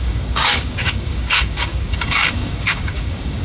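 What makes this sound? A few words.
spoon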